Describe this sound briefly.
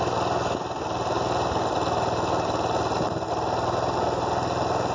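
Diesel freight locomotive's engine idling with a steady, even hum.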